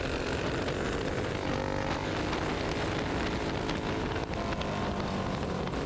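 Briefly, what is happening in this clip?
Single-cylinder four-stroke dirt-track kart engine at racing speed, heard onboard.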